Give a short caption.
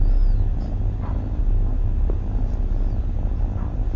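A kitten chewing dry kibble taken from a hand, a few faint crunches over a steady low rumble.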